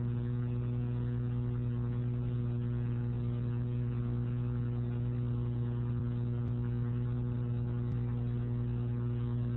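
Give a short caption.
Steady electrical mains hum: a low drone with a stack of evenly spaced overtones, unchanging throughout.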